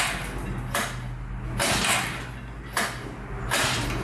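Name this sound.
ATV pull starter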